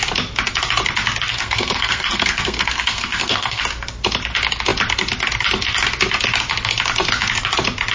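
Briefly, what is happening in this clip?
Fast touch-typing at about 95 words per minute on an Epomaker Skyloong SK61S 60% mechanical keyboard with Gateron Red linear switches in a plastic case: a rapid, continuous clatter of keystrokes.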